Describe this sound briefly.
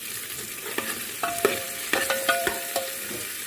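Slices of smoked calabresa sausage sizzling steadily as they fry in oil in an aluminium pot.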